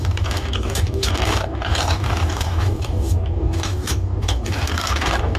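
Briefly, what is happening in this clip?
Clear plastic bag crinkling and crackling in irregular bursts as it is pulled off an aluminium stand tray, over a low steady hum.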